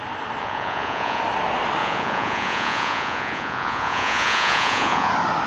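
A vehicle passing by: a rushing noise that builds, peaks about five seconds in, then falls away as it passes.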